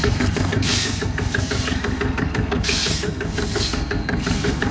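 Massey Ferguson 152 tractor engine running steadily with an even, fast beat. Short bursts of hiss come about a second in and again around three and four seconds.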